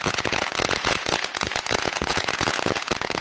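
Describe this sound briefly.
Ground fountain fireworks spraying sparks with a dense, continuous crackle and hiss of many tiny pops.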